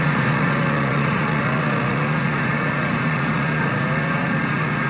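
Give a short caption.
Riding zero-turn lawn mower engines running steadily while cutting tall grass.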